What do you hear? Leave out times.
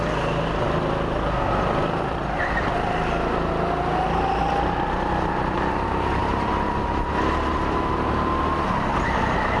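Onboard sound of a go-kart driven hard around the track: its motor note rises and falls again and again with the throttle through the corners, over a steady rush of tyre and wind noise.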